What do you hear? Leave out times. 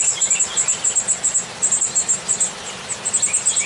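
Northern cardinal fledgling calling.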